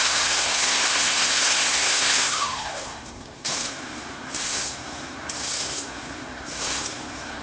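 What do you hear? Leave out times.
Electric hedge trimmer running steadily.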